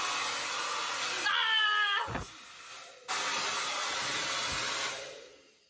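Hair dryer blowing a steady rush of air, with a short wavering tone about one and a half seconds in. The sound drops out briefly, comes back, then dies away near the end.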